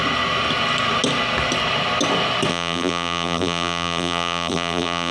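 Light, irregular clicks and taps of plastic toy ponies being handled and set down on a wooden table, about seven in all, over a steady background hiss.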